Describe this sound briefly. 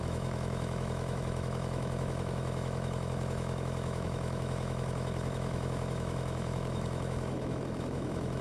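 Nuffield tractor engine running steadily under way, heard from the driver's seat just behind its upright exhaust stack.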